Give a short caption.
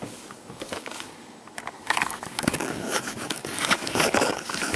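Handling noise from a plastic camcorder body being worked in the hands.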